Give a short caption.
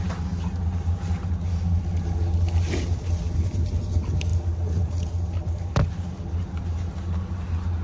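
Pickup truck engine idling steadily.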